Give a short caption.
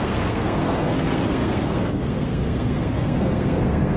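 Propeller aircraft of a five-plane formation flying over.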